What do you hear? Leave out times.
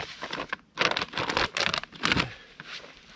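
Groundbait being handled and mixed: a plastic bag crinkling and rustling, with the crumbly mix rasping and crackling as it is poured and worked by hand, in irregular bursts with short pauses.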